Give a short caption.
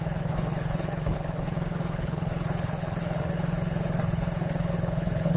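Small motorcycle's engine running steadily as it is ridden along a road, with a few short knocks along the way.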